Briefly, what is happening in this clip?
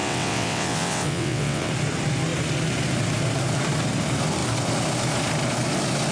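Engines of several mini dwarf race cars running as they lap a dirt oval, the sound swelling and fading as the cars come by.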